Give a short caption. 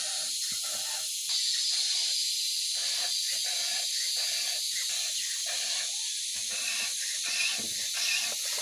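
Hand-filing of a chainsaw chain.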